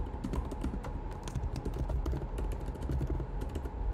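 Typing on a computer keyboard: quick, irregular keystrokes, faint, as a line of code is entered.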